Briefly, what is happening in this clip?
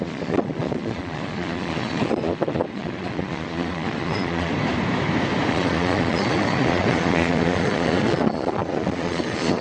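Freight cars of a CSX manifest train rolling past on the rails: a steady, continuous noise of wheels on track, with faint high tones now and then.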